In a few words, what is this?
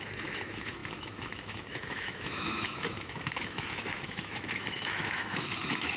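bullock hooves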